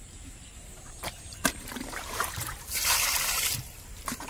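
Muddy water and live snakehead fish tipped out of a plastic bucket onto a woven bamboo basket. There are a couple of sharp knocks, then about a second of splashing pour near the end.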